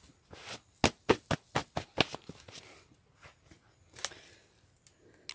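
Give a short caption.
A run of sharp knocks and snaps.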